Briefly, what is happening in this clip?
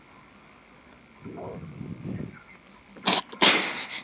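A person sneezing: a drawn-in breath.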